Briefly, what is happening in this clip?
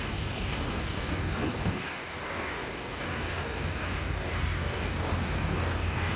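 Traffic on a busy city street.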